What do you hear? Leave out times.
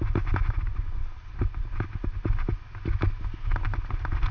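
Mountain bike riding fast over a rough dirt road: a steady low rumble of tyres and wind on the microphone, with dense, irregular rattling and clatter from the bike jolting over stones.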